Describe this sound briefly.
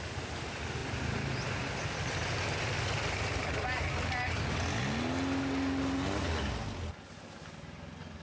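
Boat engine running on the water, with indistinct voices.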